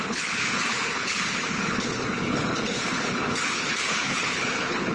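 Manual gear-drive rolling shutter's gearbox and crank handle clattering as it is cranked round, winding up and tightening the shutter's springs. The dense metallic noise changes about once a second.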